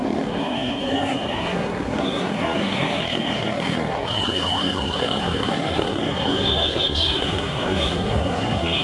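Motorcycles running past in a steady stream, their engines making a dense rumble. Over it, repeated shrill high tones sound, some held for a second or more, with a few quick up-and-down warbling tones about halfway through.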